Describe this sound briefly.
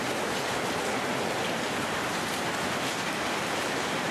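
Heavy monsoon-season rain falling steadily and running off the edge of a corrugated metal roof.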